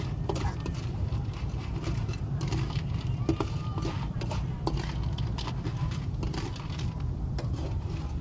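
A metal spatula scraping and clinking against a metal wok as shellfish and greens are stir-fried, with a sizzle and many short clicks. A steady low rumble runs underneath.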